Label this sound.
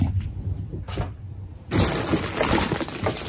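plastic wrap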